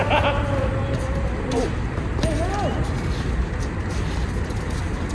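Futsal players shouting to each other across the court: a few drawn-out calls, one about half a second in held for over a second, another around two and a half seconds in, over a steady low hum.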